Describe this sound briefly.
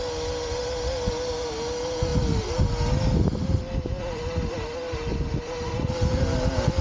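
Parrot Anafi quadcopter hovering, its propellers giving a steady high hum.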